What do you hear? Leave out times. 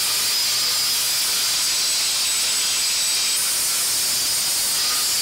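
Cordless angle grinder with an abrasive disc grinding the edge of a steel axe head, giving a loud, steady hiss of disc on metal.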